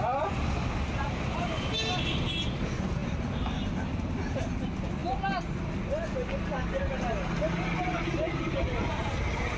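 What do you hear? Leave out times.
Steady street traffic rumble with several short vehicle horn toots and indistinct voices.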